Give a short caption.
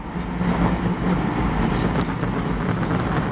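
Onboard running sound of an Osaka Metro 31 series subway train travelling at speed.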